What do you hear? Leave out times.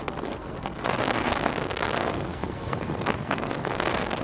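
Mercury 200 outboard motor on a bass boat running at high speed, a steady engine whine over wind and rushing water.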